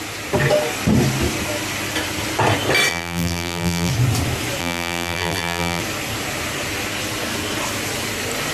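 Rohu fish steaks sizzling in spiced oil in a karahi as they are sautéed. A metal spatula knocks and scrapes against the pan a few times, loudest about two and a half seconds in.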